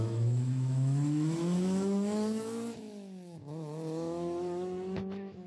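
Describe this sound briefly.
Rally car accelerating hard out of a corner and away, its engine revs climbing steadily.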